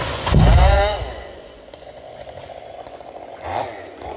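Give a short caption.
Chainsaw felling a large redwood: the saw runs under load through the cut.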